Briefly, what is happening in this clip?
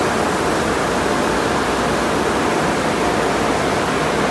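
Conveyor car wash at work: water spray and spinning cloth wash brushes sweeping over a car, a steady rushing wash of noise with a faint steady machine hum underneath.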